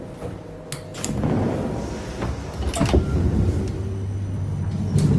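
Interior sliding doors of a EuroCity passenger coach opening as someone passes through, with sharp clicks and knocks about a half and two and a half seconds in. A steady low hum sets in about two-thirds of the way through.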